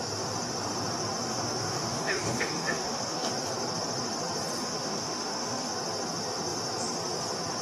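A steady, high-pitched chorus of crickets. About two to two and a half seconds in come three short, sharp clicks.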